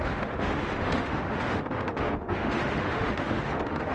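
Wind buffeting the camera microphone: a steady, rumbling noise that eases briefly about two and a half seconds in.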